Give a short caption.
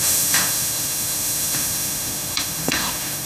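Marinated flank steak sizzling as it hits a hot grill over an open wood fire.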